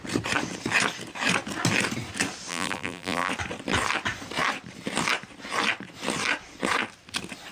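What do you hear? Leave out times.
Wooden mallet striking a carving blade as it cuts into a wooden spoon blank, roughing out the spoon.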